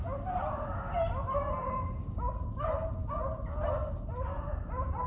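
A pack of beagles baying on the trail of a cottontail rabbit, many voices overlapping in a continuous chorus, over a steady low rumble.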